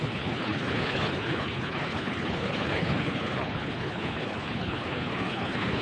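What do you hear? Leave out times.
Steady rushing noise of wind and surf, even throughout with no distinct events.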